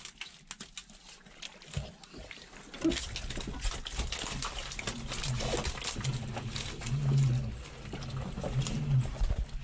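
Repeated low grunting pulses from about two and a half seconds in, from pufferfish caught in the trap, over wet clicks and slaps of fish being handled in a net bag.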